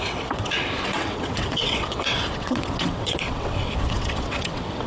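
Metal spoon scraping and clinking against the inside of a billy can as stew is ladled out into stainless steel bowls. The clinks come thick and fast for the first three seconds or so, then thin out to one last tap near the end.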